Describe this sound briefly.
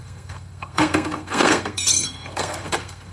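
Metal adapter pieces of a brake caliper piston tool kit clattering and clinking in their plastic case as they are picked through, with several sharp knocks and a brief metallic ring.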